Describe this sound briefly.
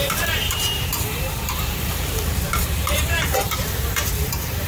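Metal spatula scraping and clicking irregularly against a flat tawa griddle as diced paneer tikka filling sizzles on the hot surface. A steady low rumble runs underneath.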